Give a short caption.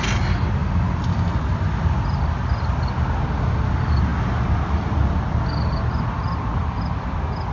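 A 1957 Chrysler New Yorker's 392 Hemi V8 idling, a steady low rumble.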